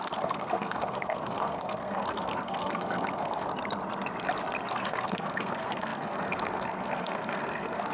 A small hole in a stone wall is spitting water. This makes a strange noise. Recorded binaural with microphones in the hole.